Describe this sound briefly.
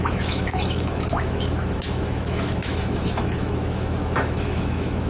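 Scattered small splashes, drips and clicks of a knife and hands working a fish in a plastic bowl of water in a stainless steel sink, over a steady low hum.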